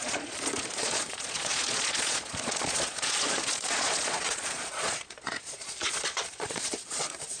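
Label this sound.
packaging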